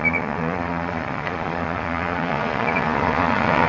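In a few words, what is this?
road traffic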